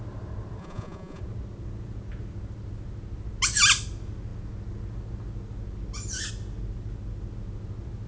Off Main Street, Helperthorpe, Malton, UK - tawny owl fledglings ...
tawny owl fledglings ... two birds ... dpa 4060s in parabolic to SD 702 ...
England, United Kingdom